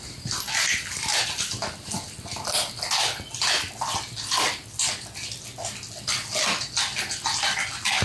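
German Shepherd dog chewing raw food off the floor: irregular wet chewing and smacking, with one or two sharp chews a second.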